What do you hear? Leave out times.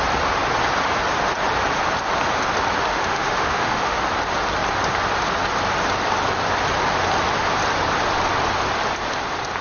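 Steady hiss of heavy rain and tyres on a wet road, heard from inside a moving vehicle, over a low road-and-engine rumble.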